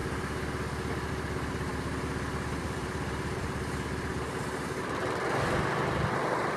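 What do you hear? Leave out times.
Crane engine running steadily.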